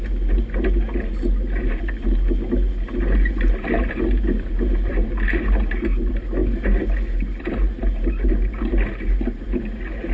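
Choppy river water slapping and splashing irregularly against a boat's hull, with a steady low rumble of wind buffeting the microphone.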